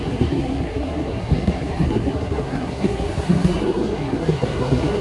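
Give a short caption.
An E353-series limited express electric train moving past with a steady motor hum.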